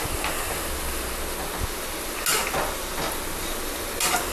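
Ragi-and-spinach pakodis deep-frying in oil with a low, steady sizzle, and a metal spoon clicking against the metal pan four times as they are turned.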